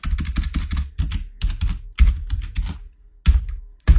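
Typing on a computer keyboard: quick runs of keystrokes with short pauses between them.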